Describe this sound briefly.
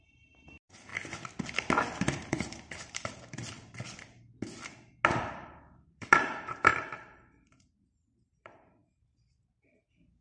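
Broken pieces of slate pencil clattering and crunching in a plastic tub as a hand works through them, in several bursts with short pauses between.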